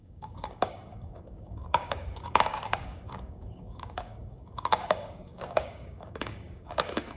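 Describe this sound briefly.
A person chewing pieces of chalk tile.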